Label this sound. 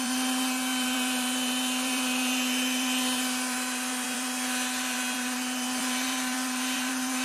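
sander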